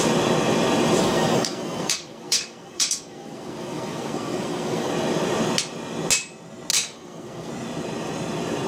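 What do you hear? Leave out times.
Hand hammer striking a red-hot bar of tough medium-high-carbon steel on an anvil, forging an ax eye drift. The blows come in short bursts of two to four, about thirteen in all.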